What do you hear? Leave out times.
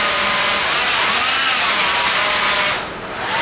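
Electric-motor propellers of a Quanser 3-DOF lab helicopter whirring as it holds flight under closed-loop control.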